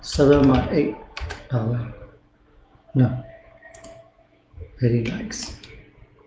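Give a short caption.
A man's voice in short phrases, with a few sharp clicks of a computer keyboard and mouse between them.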